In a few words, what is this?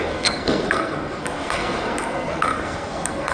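table tennis ball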